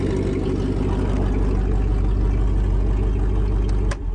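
1998 Dodge Dakota's engine running steadily, now that the pinched crank position sensor wire has been spliced. About four seconds in there is a click and the engine sound drops suddenly as the engine is switched off.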